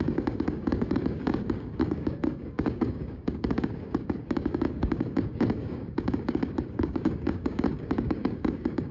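Fireworks going off in a dense barrage: sharp cracks and bangs several times a second, with brief lulls about three seconds in and again about five and a half seconds in.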